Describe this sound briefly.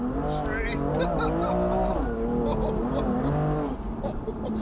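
Twin-turbo straight-six of a stage 3 tuned BMW M2 Competition, fitted with upgraded TTE turbos and making about 710 bhp, pulling hard at full throttle in fourth gear, heard from inside the cabin. The occupants laugh and exclaim over it.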